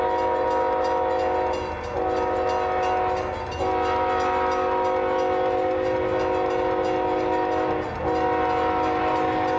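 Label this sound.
train horn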